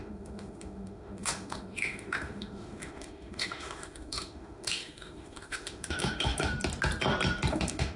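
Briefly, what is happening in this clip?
Handling sounds: scattered clicks and knocks with crinkling of plastic packaging.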